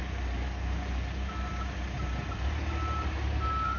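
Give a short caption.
New Holland B115B backhoe loader's diesel engine running steadily.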